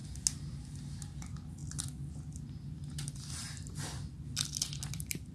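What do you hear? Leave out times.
Plastic wrapper of a round strawberry hard candy crinkling and crackling in the fingers as it is unwrapped, in scattered small crackles.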